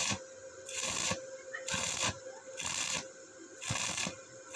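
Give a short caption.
Stick-welding arc from an Ingco MMA-1302 130 A inverter welder burning a 2 mm electrode on a steel plate.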